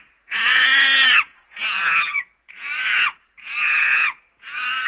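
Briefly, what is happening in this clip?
Monkey calls.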